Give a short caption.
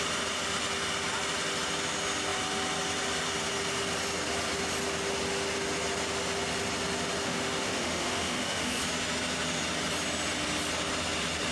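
Four-head CNC mortising machine's router spindles running and cutting mortises into curved wooden chair parts: a loud, steady whine and hiss that does not let up.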